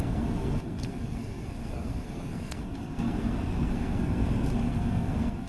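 A steady low outdoor rumble with faint distant voices. The level steps down abruptly about a second in, back up near three seconds, and down again near the end.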